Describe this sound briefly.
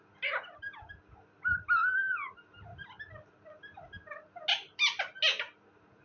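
Indian ringneck parakeet calling.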